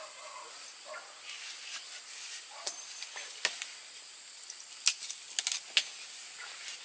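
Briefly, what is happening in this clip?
Green bamboo poles being handled and twisted together into a chair frame: scattered light knocks and clicks of bamboo on bamboo.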